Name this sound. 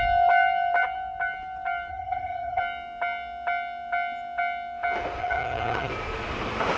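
crossing alarm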